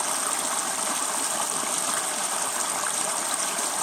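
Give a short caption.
Small woodland stream rushing steadily as it spills over moss-covered rocks in a little cascade.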